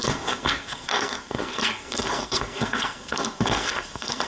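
Cardboard jigsaw puzzle pieces being gathered and pushed into a pile on a wooden table: faint, irregular little clicks and scrapes.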